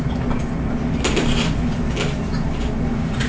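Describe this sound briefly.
Someone eating fried chicken: a few faint crisp crackles and smacks from picking apart and chewing the breaded skin, over a steady low background hum.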